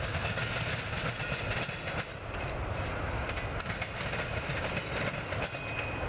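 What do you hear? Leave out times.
Double-stack intermodal freight train rolling past: the steady rumble and rattle of the well cars' wheels on the rails, with clickety-clack from the track.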